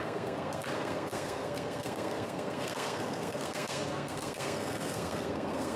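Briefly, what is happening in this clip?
Clear plastic shrink wrap being cut and pulled off a cardboard box: scattered crinkles, taps and clicks.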